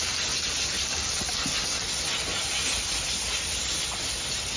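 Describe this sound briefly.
Water from a garden hose spray nozzle running steadily, spraying onto a golden retriever's wet coat and the deck.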